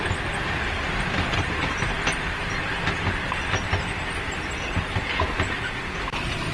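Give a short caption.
OO gauge model train running on the layout's track: a steady whirr of the locomotive and rolling wagons.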